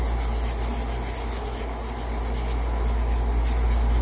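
A small brush scrubbing the metal contacts of a microphone's push-to-talk switch in rapid, even strokes, to clear off leftover grime and cleaner. A steady low hum runs underneath.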